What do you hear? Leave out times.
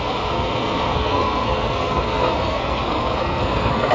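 A vehicle engine running steadily while travelling, with a faint steady whine over the rumble.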